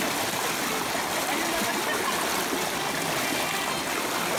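Shallow river water rushing and splashing steadily around people wading through it.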